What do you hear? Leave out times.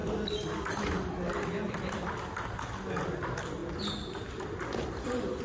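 Table tennis rallies: the ball clicking off paddles and tabletops in quick back-and-forth exchanges, with more clicks from several tables in play at once across a large hall, and voices murmuring in the background.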